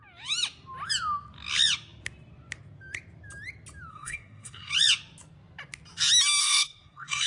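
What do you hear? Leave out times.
Indian ringneck parakeet calling over and over: short, shrill, high-pitched squawks in quick runs, with a few brief pauses.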